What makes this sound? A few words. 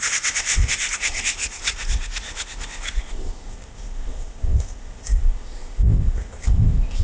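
paper rubbing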